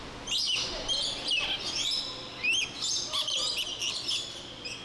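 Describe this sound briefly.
A flock of lorikeets giving short, shrill screeching calls over and over, several birds calling at once.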